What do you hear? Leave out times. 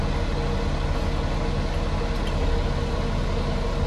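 Fire engine's diesel engine idling steadily, heard from inside the cab.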